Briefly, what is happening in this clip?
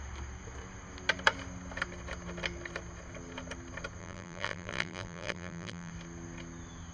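Scattered light clicks and taps of hands handling the plastic recoil starter housing and pull cord of a lawnmower engine, over a steady low background hum.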